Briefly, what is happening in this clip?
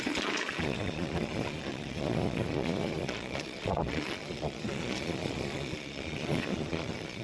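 Mountain bike rolling fast over sandstone slickrock, with wind buffeting the rider-mounted camera's microphone. Tyre noise and the rattle of the bike run throughout, with sharp knocks from the bike over bumps a few times.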